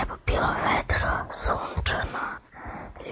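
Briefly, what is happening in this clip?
A woman narrating in a whisper, in short phrases with brief pauses between them.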